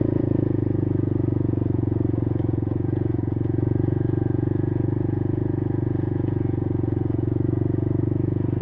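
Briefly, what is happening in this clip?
Honda TRX90 ATV's small single-cylinder four-stroke engine running at a steady throttle while riding a dirt trail.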